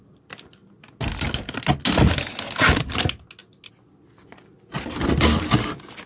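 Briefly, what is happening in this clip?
Plastic-wrapped products crinkling and being set down in a cardboard box, in several separate bursts of handling noise.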